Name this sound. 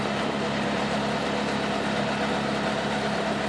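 auto-rickshaw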